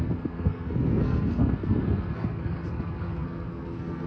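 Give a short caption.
Embraer KC-390 Millennium military transport jet taking off and climbing away, its twin turbofan engines at takeoff power.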